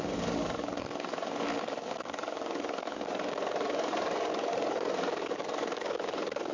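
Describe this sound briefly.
Rescue helicopter lifting off and climbing away overhead, its rotor and turbine engines running loud and steady.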